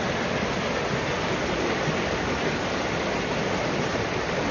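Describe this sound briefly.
Mountain stream rushing over boulders in small rapids, a steady full rush of water.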